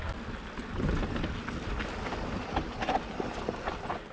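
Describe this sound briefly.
Mountain bike descending rough dirt and rock singletrack: a steady rumble of tyres and wind on the microphone, with frequent sharp knocks and rattles as the bike hits rocks and bumps.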